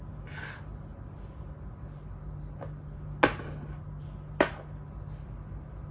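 Makruk (Thai chess) pieces knocked onto the board during a capture, as a red piece takes a white one: two sharp clicks about a second apart, after a fainter brushing sound near the start.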